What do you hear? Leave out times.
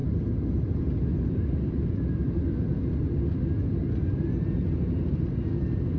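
Steady, loud jet engine and airflow rumble heard inside the cabin of a Boeing 767-300ER airliner.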